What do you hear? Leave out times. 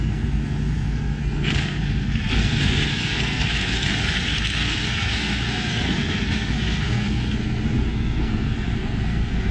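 Tracked demolition excavator's diesel engine running steadily as its grab tears at a brick building, with two long louder stretches of crunching, crashing debris and a few sharp knocks.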